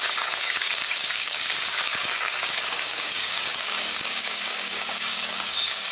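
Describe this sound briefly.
Raw jackfruit and potato pieces go into hot mustard oil in a kadhai and sizzle loudly.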